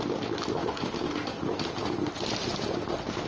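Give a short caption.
Water heating and bubbling in a stainless-steel saucepan on the stove, with a few knocks of the pan.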